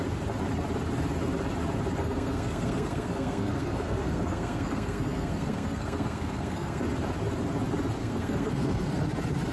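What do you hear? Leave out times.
Coast Guard MH-60T Jayhawk helicopter hovering overhead during a hoist rescue.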